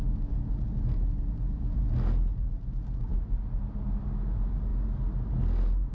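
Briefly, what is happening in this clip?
Car driving at motorway speed on a wet road, heard from inside the cabin: a steady low rumble of tyres and engine.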